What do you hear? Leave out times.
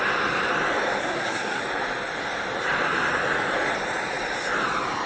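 Oxy-fuel gas torch flame hissing steadily while brazing a crack in a cast iron exhaust manifold.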